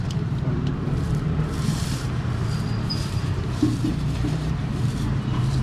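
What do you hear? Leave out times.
Steady low rumble of a running motor, with faint scattered ticks and rustles over it.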